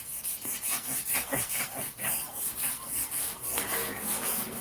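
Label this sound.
cloth rubbing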